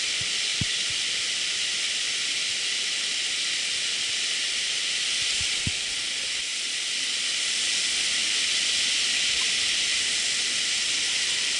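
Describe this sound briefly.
River water rushing over a small weir: a steady hiss, with a few faint clicks.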